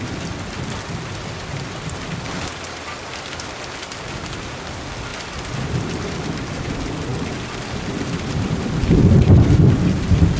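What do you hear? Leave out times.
Thunderstorm: steady rain with rolling thunder.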